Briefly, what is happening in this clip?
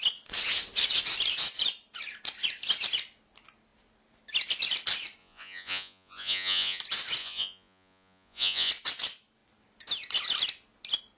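Budgerigar warbling.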